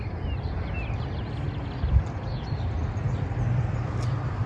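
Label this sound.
outdoor ambience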